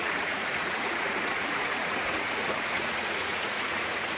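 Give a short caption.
Shallow rocky stream running over stones and small cascades: a steady rush of water.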